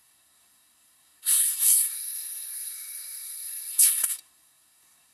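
Bluebird BLS-31A high-voltage servo under load: a short burst of motor and gear noise as it drives its arm against a spring scale, then a steady high-pitched whine for about two seconds while it stalls holding about 9 kg, then another short burst as it moves again.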